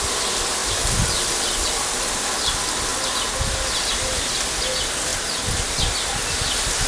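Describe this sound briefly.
Outdoor garden ambience.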